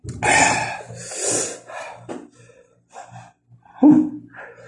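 A man breathing hard and gasping, his mouth burning from very spicy noodles, with a short sharp sound about four seconds in.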